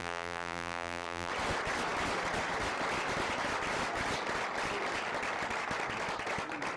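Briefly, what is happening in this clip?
Audience applauding: dense, steady clapping that starts all at once.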